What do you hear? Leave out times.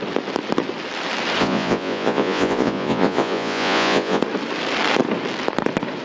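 Aerial fireworks display.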